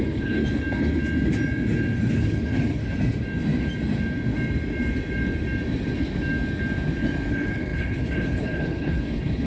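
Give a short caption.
Freight cars rolling slowly past: a steady low rumble of steel wheels on rail, with faint clicking and a thin, steady high-pitched wheel squeal running underneath.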